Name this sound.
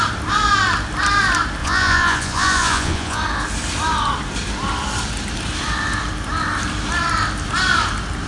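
crow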